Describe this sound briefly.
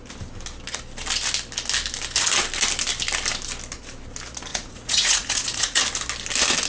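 Foil wrappers of Panini Optic basketball card packs being torn open and crinkled by gloved hands.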